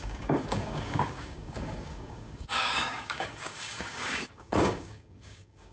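A glazed balcony door clicking and knocking as it is opened and shut, then rustling as a backpack is pulled off, and one loud thud a little before the end as the backpack is dropped on the wooden floor.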